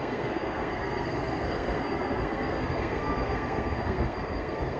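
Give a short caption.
New York City Subway 7 train of R188 cars running across the elevated steel viaduct: a steady rail rumble with faint high wheel-squeal tones above it.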